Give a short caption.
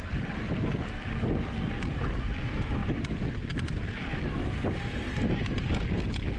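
Wind buffeting the action camera's microphone over the rumble of a mountain bike's tyres on a dirt trail, with many small knocks and rattles.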